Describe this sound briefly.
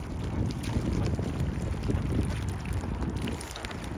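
Mallard ducks quacking.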